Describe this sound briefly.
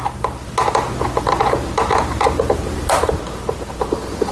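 Scattered clicks and light taps of a hand screwdriver working a small screw out of a motorcycle's plastic body panel.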